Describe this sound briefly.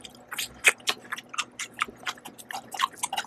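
Close-miked wet chewing and mouth clicks of someone eating noodles.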